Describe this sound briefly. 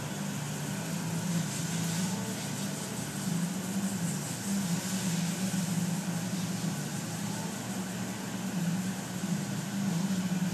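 Steady machine hum with a hiss, with no changes in level throughout.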